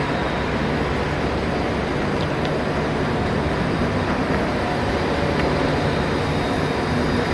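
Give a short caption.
Steady low rumble and hiss of outdoor vehicle noise, such as idling buses and distant traffic, with a faint high steady tone above it and no distinct events.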